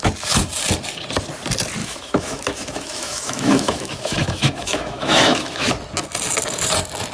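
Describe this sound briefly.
Cardboard and clear plastic packaging of a trading card collection box being opened by hand: irregular crinkling, tearing and rustling with many sharp crackles.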